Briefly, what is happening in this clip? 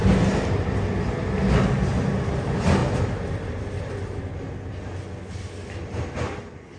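Close-miked chewing of a bite of a turkey breast sandwich on a crusty roll with lettuce.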